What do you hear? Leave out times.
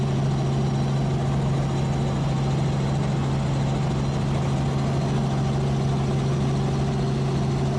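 Robinson R44 helicopter in flight, heard from inside the cabin: a loud, steady drone of its piston engine and rotors, with a strong low hum that holds one pitch throughout.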